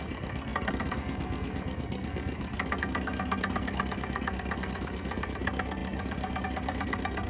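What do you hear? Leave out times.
1943 Witte Dieselectric plant's 4 hp single-cylinder diesel engine running with a fast, even diesel knock. The knock comes sharper and louder for stretches and eases off in between.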